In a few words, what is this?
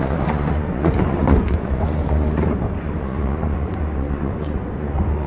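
escalator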